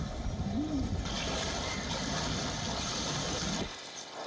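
Floodwater splashing and sloshing over a low rumbling noise, which cuts off abruptly to a quieter sound nearly four seconds in.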